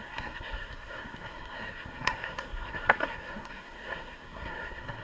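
Mountain bike riding over a dirt singletrack: tyres rolling over dirt, twigs and stones, with the bike rattling in a steady run of clicks and knocks and one sharp knock about two and a half seconds in.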